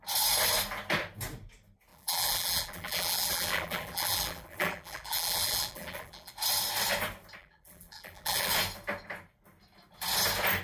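Chain block's hand chain being hauled through the hoist, a metallic rattling and clinking of chain links in short bursts roughly once a second, as it lowers a suspended marine diesel engine.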